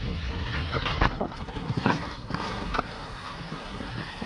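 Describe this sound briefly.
Wind buffeting the camera microphone and the GT Snoracer sled's skis hissing and bumping over snow during a fast downhill run.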